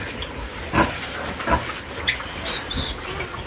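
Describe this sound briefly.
Domestic pigs, a sow and her newborn piglets, grunting.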